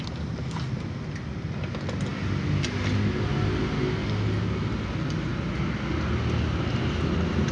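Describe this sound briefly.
Cats eating dry kibble from a plastic tray, with scattered small clicks and crunches over a steady low rumble.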